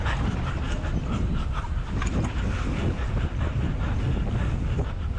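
Wind buffeting the microphone as a mountain bike is ridden fast down a dirt track: a steady low rumble with tyre noise and irregular clicks and rattles from the bike over the bumps.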